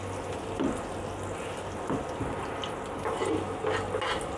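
Mustard seeds and green chillies frying in oil in a small tempering (tadka) pan: a steady sizzle with a few sharp pops early on, then crackling that comes more often after about three seconds as the seeds begin to splutter.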